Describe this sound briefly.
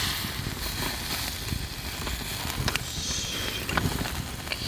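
Scallop in its shell and shrimp sizzling on a wire grill over wood-fire coals, the butter and soy sauce in the shell bubbling, with the fire crackling.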